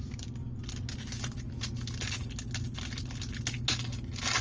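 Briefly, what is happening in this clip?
Foil trading-card pack being torn open and its wrapper crinkled.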